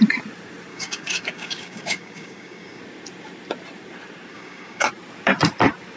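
Scissors snipping four times, the last three in quick succession, trimming the red ribbon of a tied bow. Light rustling of the ribbon comes before the cuts.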